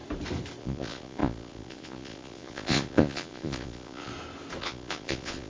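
Casablanca Panama II ceiling fan running with a low, steady hum, under scattered light knocks and clicks, the loudest a little after two and a half seconds in.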